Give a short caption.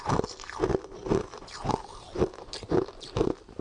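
Frozen coloured ice being bitten and chewed: runs of rapid, crisp crunches with a few short pauses.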